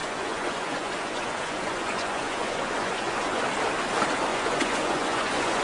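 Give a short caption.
Shallow stream running over gravel.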